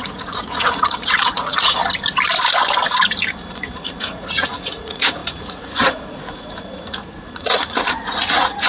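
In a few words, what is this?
water splashing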